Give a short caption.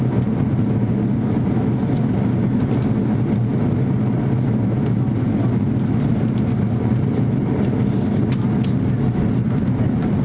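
Steady cabin drone of an Airbus A330 in flight, jet engines and airflow heard from a passenger seat by the wing.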